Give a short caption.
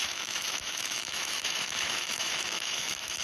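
Shielded metal arc welding with a 1/8 inch 7018 stick electrode at 120 amps, run vertical-up: a steady, faint crackling sizzle from the arc.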